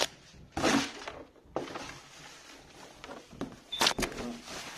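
A cardboard box and its packing being handled: scattered rustles and knocks, the loudest about a second in and again about four seconds in.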